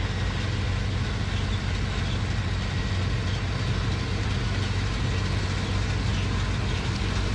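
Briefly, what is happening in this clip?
Heavy diesel engines of a John Deere CH570 sugarcane harvester and a New Holland tractor running steadily under load while cutting and loading cane, a deep even drone with a faint high whine.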